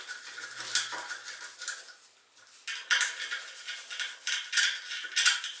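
A hex key turning socket-head cap screws out of a metal plate: small metallic clicks and scrapes in irregular clusters, with a short lull partway through.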